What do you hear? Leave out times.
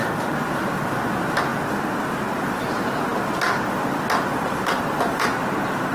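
Sharp clicks from a handheld plastic pump pressure sprayer being worked at its pump top, about eight of them at irregular intervals.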